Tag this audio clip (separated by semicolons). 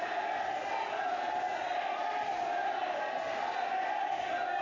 angry; riot; crowd; noisy; Prison; loud; people; rowdy